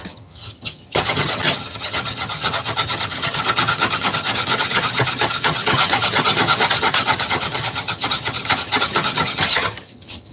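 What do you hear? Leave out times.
Abrasive scraping and rubbing as an old club hammer's wooden handle and steel head are sanded and filed.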